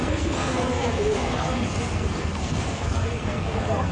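Indistinct chatter of people talking around the stalls, no clear words, over a steady low rumble.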